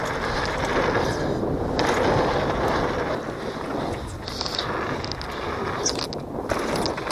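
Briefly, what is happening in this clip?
Downhill mountain bike running fast down a dirt trail: tyres rolling over dirt and loose stones, the bike rattling, and wind on the action camera's microphone.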